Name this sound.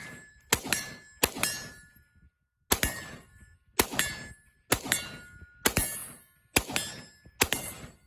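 rifle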